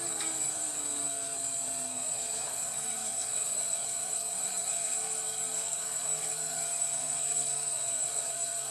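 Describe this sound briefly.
Wood lathe running with a steady whine while a turning gouge cuts a small wooden spinning-top body.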